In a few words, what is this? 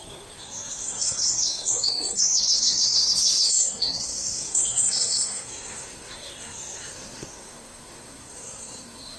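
bird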